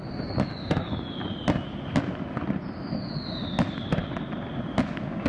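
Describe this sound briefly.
Aerial fireworks display: a rapid, continuous barrage of shell bursts and bangs over a steady rumbling bed.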